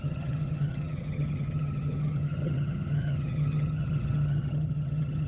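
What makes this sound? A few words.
trike engine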